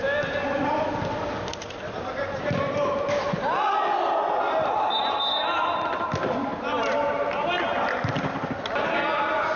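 A football kicked several times on artificial turf, with players shouting to each other across the pitch, one long loud call about three and a half seconds in.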